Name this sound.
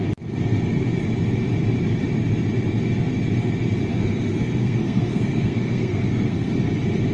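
background rumble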